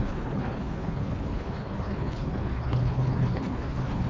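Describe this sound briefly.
Wind buffeting the microphone on an exposed seaside ridge: a steady, fluctuating low rumble.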